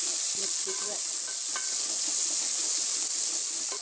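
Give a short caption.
Chopped tomatoes, green chilies and onions sizzling in hot oil, stirred with a spoon that scrapes and clicks against the pot.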